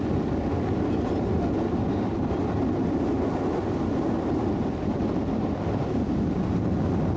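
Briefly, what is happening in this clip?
A motorboat under way at sea: a steady engine hum and water rushing along the hull, with wind buffeting the microphone in gusts.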